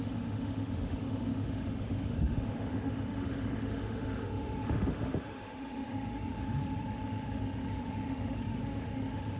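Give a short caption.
El 18 electric locomotive standing at a platform, giving off a steady hum with a few held tones over it and a couple of faint knocks.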